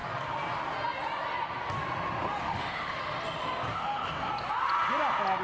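Volleyball rally in a large gymnasium: several sharp smacks of hands on the ball, over the echoing hubbub of spectators' and players' voices. The noise swells near the end.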